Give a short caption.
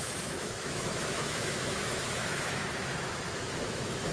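Lake Superior storm waves breaking and crashing in heavy surf, with strong wind on the microphone.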